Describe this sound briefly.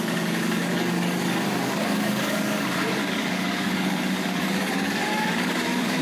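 A small engine running steadily.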